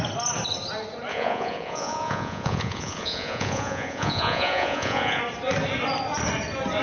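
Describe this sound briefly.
Basketball dribbling and bouncing on a hardwood gym floor during live play, with players' and spectators' voices calling out, all echoing in the gym.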